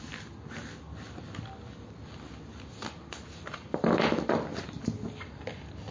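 Tarot cards being gathered up off a cloth-covered table by hand: soft sliding and rustling of the cards, with a louder burst of handling about four seconds in.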